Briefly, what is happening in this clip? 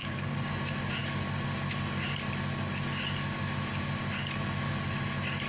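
A vegetable peeler shaving a carrot into long thin strips.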